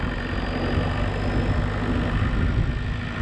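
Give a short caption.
Homemade four-wheel-drive tractor's engine running steadily while the tractor drives with a loaded front-loader bucket, heard close up from the driver's seat.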